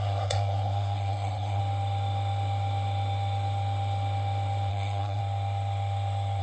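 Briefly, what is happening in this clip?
Steady electrical hum of a Keithley 619 electrometer running with its case open, from its cooling fan and mains supply.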